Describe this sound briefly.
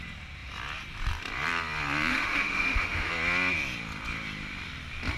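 Motocross bike engine under race throttle, heard from the rider's helmet camera, revving up and dropping back over and over as the rider accelerates, shifts and backs off for corners. A few sharp knocks cut through the engine noise.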